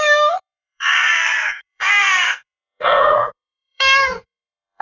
Sound effects > Animals
Dogs Cats Crows
A collection of cat, dog and crow sounds, 2 each, starting at full second intervals. In theory a useful sound resource. Practically daft, considering how much more practical it is to have each sound as a separate upload. Sounds used originally are from the uploads: